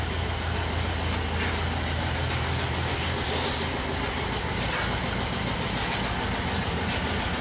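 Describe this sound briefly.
Volkswagen Kombi's air-cooled flat-four engine idling steadily with a low, even hum.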